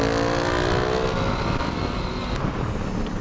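Yamaha MT-07 parallel-twin motorcycle engine through an M4 aftermarket exhaust, pulling up through the revs with a rising pitch for about a second and a half, then running on under a dense rush of wind and road noise.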